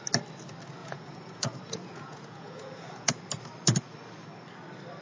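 Computer keyboard typing: about ten short, faint keystrokes at an uneven pace, some in quick pairs.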